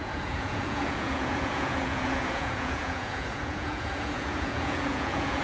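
Steady rumble and rolling noise of a train on the rails, with a faint held tone. It grows louder in the first half-second, then stays even.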